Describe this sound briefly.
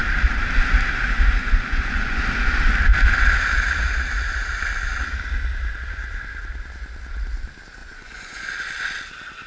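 Wind rushing and buffeting over a camera microphone, with skis hissing over packed snow, during a downhill ski run.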